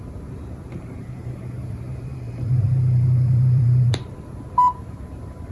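Pan-tilt security camera's motors running as the head turns through its self-test calibration: a low drone that grows louder and stops with a click about three and a half seconds in. Two short beeps follow, about a second apart.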